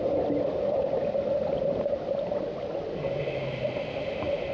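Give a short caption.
Underwater sound through a compact camera's underwater housing: a steady hum with the gurgle of a scuba diver's regulator breathing.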